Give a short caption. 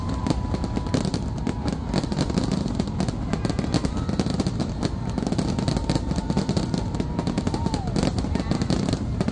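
Aerial fireworks finale barrage: a dense, unbroken run of shell bursts, bangs and crackling, with no gaps.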